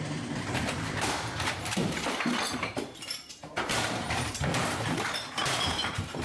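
A man smashing and throwing things around a cluttered room: a rapid, irregular run of crashes and bangs, with objects clattering as they land.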